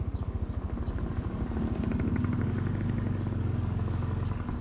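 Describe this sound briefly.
Small motor scooter engine running steadily as it is ridden, with wind and road noise.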